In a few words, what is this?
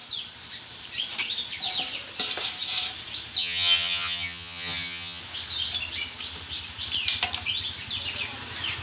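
bird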